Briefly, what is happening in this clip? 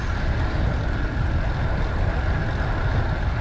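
Wind rushing over the microphone and street traffic noise while riding a bicycle in city traffic.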